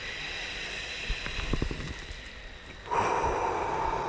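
A person in an ice bath breathing out hard through the mouth, controlled breathing against the ice-cold water: a hissing exhale, then about three seconds in a louder, longer exhale with a steady whistle in it.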